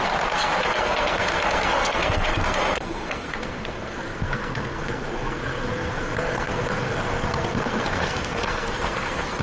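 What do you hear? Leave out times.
Model train wheels rattling and clicking over the track joints as a long rake of model container wagons runs past.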